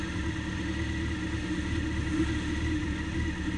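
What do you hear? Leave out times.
Motorcycle engines idling together: a steady low rumble that holds an even pitch throughout.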